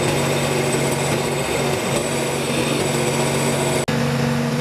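Metal lathe running while it turns a steel truck trunnion shaft: a steady machine hum with several held tones, cutting out for an instant about four seconds in.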